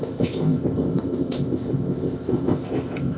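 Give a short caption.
Lastochka (Siemens Desiro) electric train running along the track, heard from inside the passenger car: a steady low rumble with clattering wheels and a few sharper knocks.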